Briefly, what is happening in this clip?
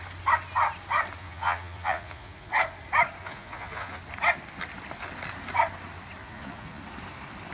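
Young bull elk sparring, their antlers clacking together in many short, irregular knocks.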